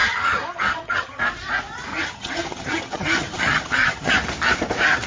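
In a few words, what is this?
duck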